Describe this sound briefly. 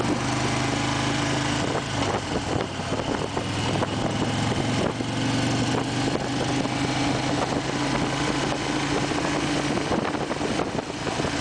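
2008 Harley-Davidson Fat Bob's V-twin engine running steadily at cruising speed, its note drifting a little as the speed changes, with wind rushing over the microphone.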